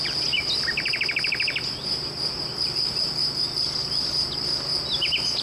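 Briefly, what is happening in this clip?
An insect trilling steadily on one high note.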